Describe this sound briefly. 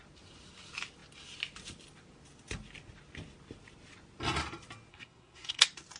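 Short bursts of kitchen handling noise: knocks, clatter and rustling as a glass and a small almond milk carton are handled and the carton is opened.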